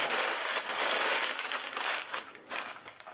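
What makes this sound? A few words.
packing paper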